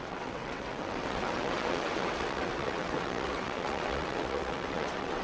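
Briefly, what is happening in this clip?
Heavy squall rain pelting a sailboat's deck and cabin top, heard from inside the cabin.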